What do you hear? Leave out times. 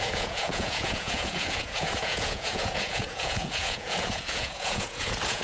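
A person running over wet ground.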